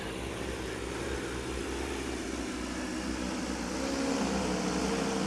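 Large multirotor drone's four 80 kV T-Motor U8 motors and 30-inch carbon propellers humming steadily as it hovers just off the ground on its first flight. The hum rises slightly in pitch and level about three and a half seconds in.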